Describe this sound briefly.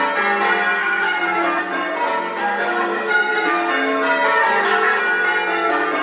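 A ring of church tower bells rung in changes, rows of strikes stepping down from treble to tenor and repeating in an even rhythm.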